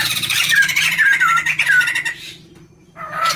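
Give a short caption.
A pair of white-crested laughingthrushes, male and female, calling loudly together in bouts of rapid repeated notes, the bouts broken by several short pauses.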